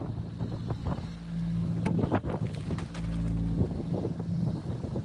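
Farm utility vehicle's engine idling steadily, with wind gusting over the microphone.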